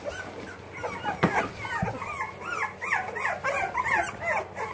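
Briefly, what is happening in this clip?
A litter of young Boxer puppies whimpering and squeaking, many short high calls overlapping.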